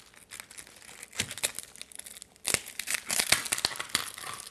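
Plastic bag crinkling and rustling as frozen flour tortillas are handled and pulled apart, in irregular crackles that grow busier in the second half.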